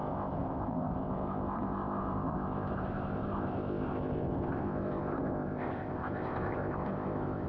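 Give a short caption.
Sea water sloshing and splashing around a water-level action camera as a bodyboarder paddles, with wind buffeting the microphone; a steady, even rushing noise throughout.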